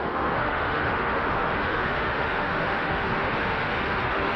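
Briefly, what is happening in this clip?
Electric motor and propeller of an FPV flying wing, heard from its onboard camera: a pitched whine as the motor spins up at launch.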